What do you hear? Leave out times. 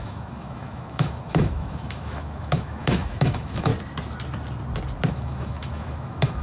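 Boxing gloves punching a freestanding heavy bag: about seventeen sharp thuds at an irregular pace, single punches and quick pairs like short combinations.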